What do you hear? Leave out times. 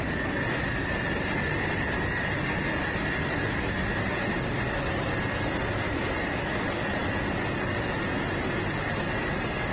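Steady mechanical drone with a faint high whine running through it, like industrial machinery or ventilation in a large hall.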